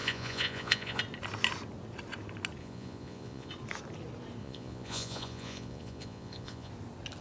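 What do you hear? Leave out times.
A Pekingese crunching dry kibble from a stainless steel bowl.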